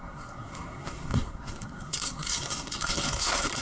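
A thump about a second in, then the crinkling and tearing of a trading-card pack wrapper being ripped open by hand, loudest near the end.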